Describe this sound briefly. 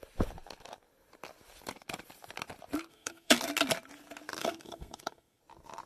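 Crinkly packaging handled close to the microphone and torn open, in irregular bursts of rustling and crackling.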